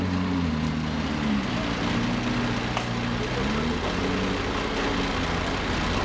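McLaren P1's twin-turbo V8 running at low speed as the car pulls away, its engine note dipping and then rising again a couple of times.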